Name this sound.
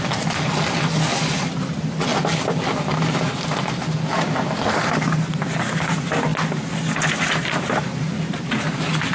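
paper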